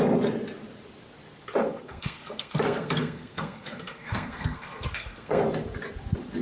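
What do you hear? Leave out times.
Irregular clicks, knocks and rustling from gloved hands and a crimping tool working wires into the breakers of an electrical distribution panel.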